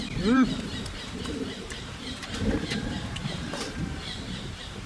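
A man's short hum of enjoyment, a closed-mouth "mmm" rising then falling in pitch, about half a second in, as he chews a mouthful of food. Faint bird chirps and small chewing clicks sound in the background.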